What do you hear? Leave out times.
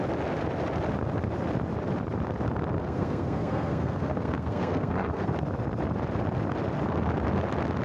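Steady, loud wind rush buffeting the microphone of a phone carried on a moving vehicle, mixed with the vehicle's road noise.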